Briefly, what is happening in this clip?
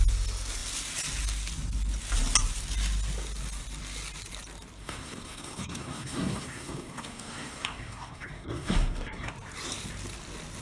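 Close-miked eating sounds: a large sauced, skewered seafood piece is pulled apart by plastic-gloved hands, chewed and bitten, with a steady wet crackle and scattered small clicks.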